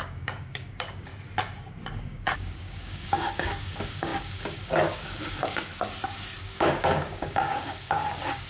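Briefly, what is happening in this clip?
Chopped garlic sizzling in hot oil in a nonstick wok, with a spatula stirring and knocking against the pan. A series of sharp taps comes first.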